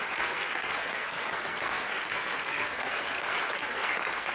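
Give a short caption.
Theatre audience applauding at the curtain call.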